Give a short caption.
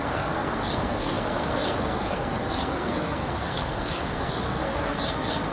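Cicadas calling in the background: a faint, dense run of short high chirps, with a few brief higher-pitched buzzes now and then.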